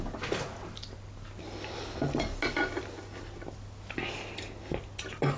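Metal spoon clinking and scraping against a bowl of chilli, in a few short clusters of light clicks: about two seconds in and again near the end.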